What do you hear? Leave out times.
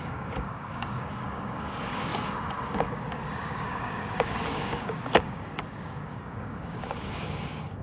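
Sewer inspection camera being pulled back through a cast-iron drain line: a steady low mechanical hum with a few sharp clicks and knocks.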